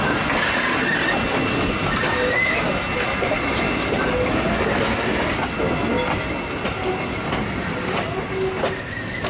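Victorian Railways K-class 2-8-0 steam locomotive K160 moving along the track with steam hissing, its wheels clicking and clanking over the rails with a few brief squeals. The sound slowly fades as it draws away.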